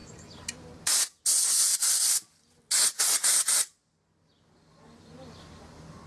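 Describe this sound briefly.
Compressed-air blow gun blasting short bursts of air through a freshly drilled sandblast gun to clear out the metal chips. The bursts come in groups.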